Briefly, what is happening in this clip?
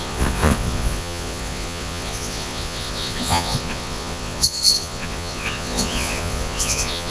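Outdoor ambience.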